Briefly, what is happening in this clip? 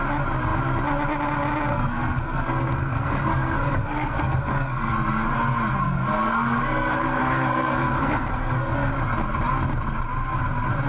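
VW Polo Super 1600 rallycross car's 1.6-litre four-cylinder engine at racing revs, heard from inside the stripped cockpit.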